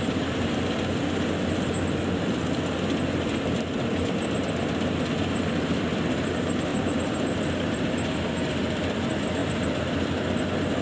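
Yanmar 82 crawler combine harvester running steadily close by: the engine and rattling threshing and cutting machinery at work as it harvests rice through soft, sticky mud.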